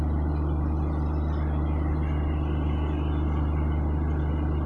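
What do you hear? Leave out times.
Indian Railways electric locomotive running, heard as a steady low hum with a fixed-pitch drone and a noisy rush over it.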